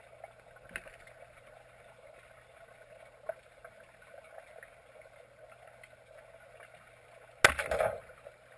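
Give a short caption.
Omer Cayman 2000 speargun fired underwater.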